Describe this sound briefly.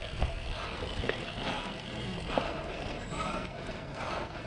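Cyclocross bike being raced over rough ground: steady wind rumble on the microphone, with the bike rattling and clicking over bumps.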